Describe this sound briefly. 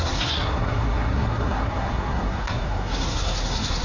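Eurasian tree sparrows chirping.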